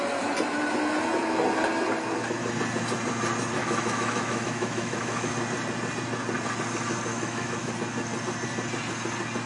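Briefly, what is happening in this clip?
Engine of a pipe-laying machine running steadily.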